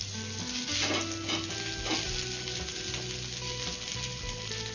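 Whole tomatoes and half an onion sizzling as they dry-roast in a hot frying pan, with a few sharp crackles about one to two seconds in.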